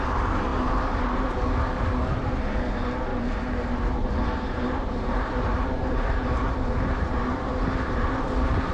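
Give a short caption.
Steady rushing wind and riding noise on a bike-mounted camera during a bicycle ride, with a low rumble and a steady hum at several pitches underneath.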